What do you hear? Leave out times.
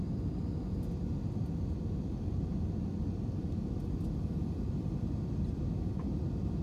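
Jet airliner cabin noise on final approach: a steady engine and airflow rumble.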